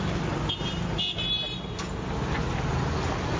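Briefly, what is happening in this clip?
Road traffic running steadily, with vehicle horns honking.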